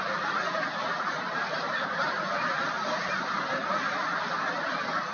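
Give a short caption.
A huge flock of snow geese calling all at once, a dense, steady din of overlapping honks with no single call standing out.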